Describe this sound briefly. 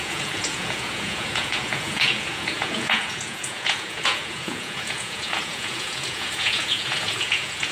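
Onion pakoda (onion and gram-flour fritters) deep-frying in hot oil in a kadai: a steady sizzle with frequent sharp crackles and pops as fresh batter goes into the oil.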